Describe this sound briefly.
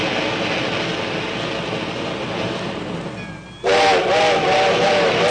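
Steam locomotive chime whistle sounding a chord of several notes in a run of short, wavering blasts.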